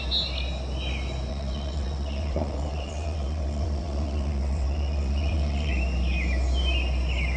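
Outdoor garden ambience: birds chirping in short scattered phrases over a steady high insect drone, with a constant low rumble of background noise.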